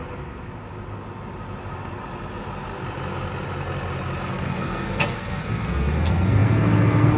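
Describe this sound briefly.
Ambulance driving past close by, its engine hum growing louder as it approaches and loudest as it goes by, with no siren.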